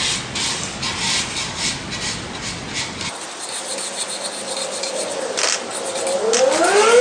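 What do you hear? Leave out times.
Bristles of a broad flat paintbrush stroking and rubbing across a wooden picture frame, with a few small clicks.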